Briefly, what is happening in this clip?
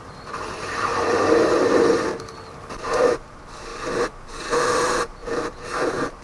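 Narrow turning tool cutting green ornamental cherry at the foot of a bowl spinning on a wood lathe: a rasping scrape in many short stop-start strokes as the tool is pushed in and eased off, over a faint steady lathe hum.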